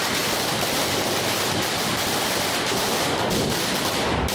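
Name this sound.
firecrackers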